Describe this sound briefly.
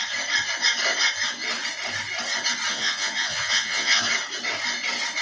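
A utensil scraping and rubbing against the bottom of a large metal pan as coconut milk is stirred.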